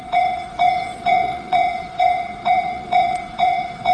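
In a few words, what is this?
crossing bell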